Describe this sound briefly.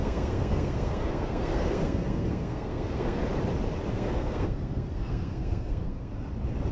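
Wind rushing over the microphone of a moving motorcycle, with the bike's engine running underneath at a steady road speed.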